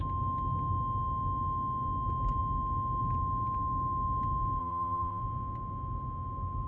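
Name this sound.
emergency alert tone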